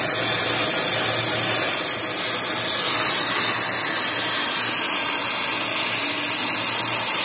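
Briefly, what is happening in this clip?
Oxy-fuel gas torch flame hissing steadily as it heats the bent section of an axle shaft for straightening, over a steady low hum from the shop.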